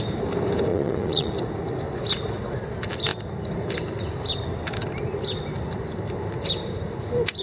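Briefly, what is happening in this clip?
Pigeons and doves flapping their wings and moving among scattered peanuts, with occasional sharp taps.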